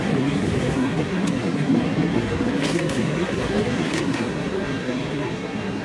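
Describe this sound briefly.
A KCS freight train passing close by.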